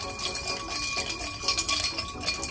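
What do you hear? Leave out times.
Bar spoon stirring ice cubes in a mixing glass: a continuous quick clinking and rattling of ice against glass and spoon.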